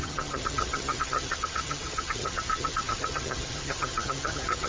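Quick, irregular clicking and rattling, several times a second, from something loose inside a 4x4 jolting along a rough track, over a steady low drone of the engine and tyres.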